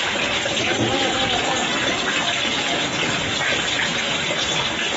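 A steady hiss of background noise, with a faint knock about a second in.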